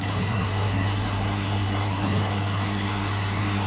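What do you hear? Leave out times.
Hot-air rework station blowing steadily onto a circuit board to melt the solder under a chip: an even motor hum with airflow hiss.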